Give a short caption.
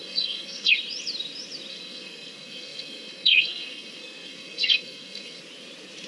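Wild songbirds chirping.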